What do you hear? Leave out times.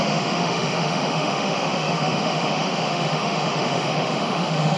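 Steady hiss of FM static from a handheld 2-meter radio's speaker, with the squelch open and no voice coming through: the receiver is picking up no clear signal.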